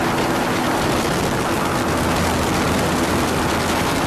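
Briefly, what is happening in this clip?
Powered parachute's engine and propeller running steadily in flight, loud, with wind rushing over the microphone.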